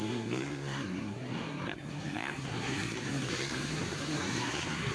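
Motocross dirt bike engines running hard around the track, their pitch rising and falling as the riders work the throttle.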